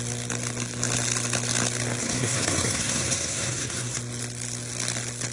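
Microwave-oven transformer humming steadily under load while it drives high voltage through wet wood, with a hissing, crackling sizzle from the wood burning between the electrodes.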